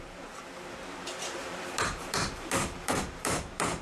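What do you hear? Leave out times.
Hammer nailing a blue plastic electrical box onto a wooden wall stud. There are two quick runs of about six or seven sharp blows with a short pause between them.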